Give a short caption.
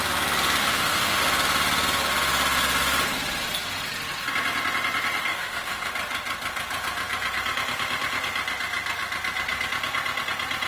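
Satoh Beaver S370 compact tractor's engine running while plowing snow.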